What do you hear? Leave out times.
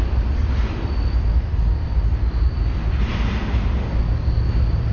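Steady low rumble of a river's flowing water, with a few sharp clicks.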